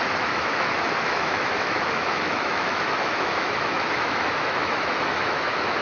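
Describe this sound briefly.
Waterfall pouring over rocks into a plunge pool: a steady, even rush of falling water.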